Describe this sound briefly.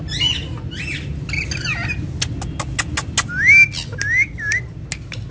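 Rose-ringed parakeets (Indian ringneck parrots) calling while beak to beak in courtship feeding: a run of short chirps and squawks with quick up-and-down pitch, mixed with beak clicks, over a steady low rumble.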